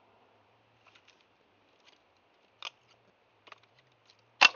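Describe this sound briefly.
Hatchet chopping kindling on a wooden stump.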